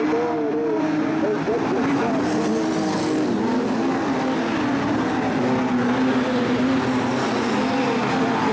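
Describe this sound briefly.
A field of modified sedan speedway cars racing together on a dirt oval, their engines running hard in a steady, dense mix of many overlapping engine notes that waver in pitch as the cars go through the turns.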